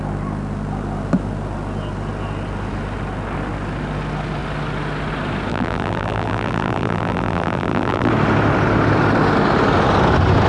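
Ford Model T, with a modern car close behind, driving up and passing close by: its engine and road noise grow steadily louder over the last several seconds, then cut off abruptly. A steady low hum runs underneath.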